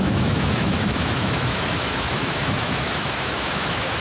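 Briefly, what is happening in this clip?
Heavy rain mixed with hail pouring down, a steady dense hiss.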